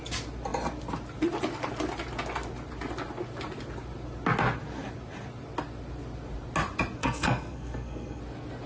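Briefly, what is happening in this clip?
Metal utensils clinking and scraping against a ceramic bowl in irregular knocks.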